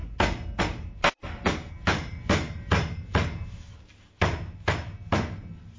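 Wooden rolling pin pounding a lemongrass stalk on a wooden chopping board to bruise it: a steady run of sharp knocks, a little over two a second, with a brief pause about three and a half seconds in.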